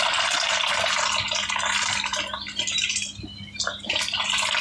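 Domestic ducks dabbling in a feed bowl: a rapid, wet slurping and clicking of bills working through water and mash, easing off briefly about halfway through.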